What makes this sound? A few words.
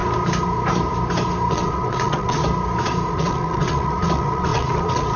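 electronic equipment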